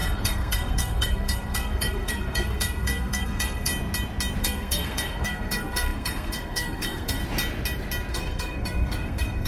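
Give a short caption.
Union Pacific freight train's covered hopper cars rolling past over the rails with a steady low rumble. The crossing's RACO mechanical bell rings without pause, its strikes evenly spaced.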